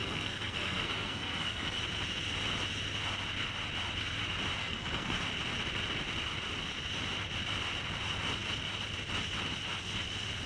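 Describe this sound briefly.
Cruiser motorcycle running steadily at road speed, with wind rushing over the microphone. Loud and even throughout, with no gear changes or revving.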